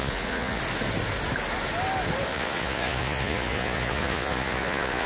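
Steady rush of sea waves and surf with wind blowing across the phone's microphone; a few faint, brief voice sounds from other people in the distance.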